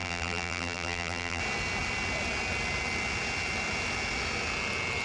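Twin jet engines of a jet-powered fire truck running steadily: a loud, even rush of exhaust with a high, unchanging turbine whine.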